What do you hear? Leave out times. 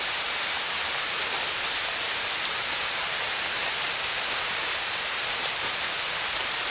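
Field insects trilling: a steady, high-pitched chorus that runs on without a break, over a constant background hiss.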